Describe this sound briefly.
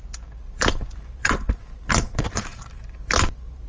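Thick, glossy beaded slime being stretched, folded and pressed by hand.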